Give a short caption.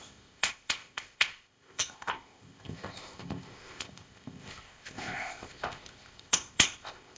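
Sharp metal clicks and taps at a three-jaw lathe chuck while copper jaw covers are fitted over its jaws.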